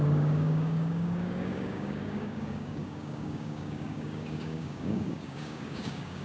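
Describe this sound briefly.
Cars driving over a railroad grade crossing one after another, their engines rising in pitch as they pull away.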